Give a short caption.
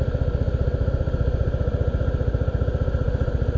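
Honda 125cc motorcycle engine running at low revs in slow traffic.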